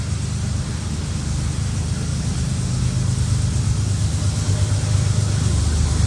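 Low rumble of an approaching diesel freight train, growing steadily louder.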